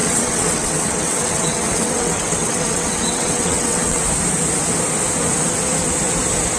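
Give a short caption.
Steady high-pitched chirring of insects, with a low hum of honeybees flying at a hive entrance beneath it.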